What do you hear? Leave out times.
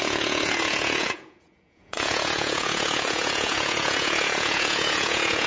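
Pneumatic multi-impact hammer gun rapidly hammering a sheet-metal edge, laying it over little by little to stretch it into a flange. It runs in long stretches, with four brief stops.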